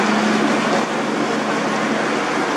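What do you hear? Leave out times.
Waterside outdoor ambience.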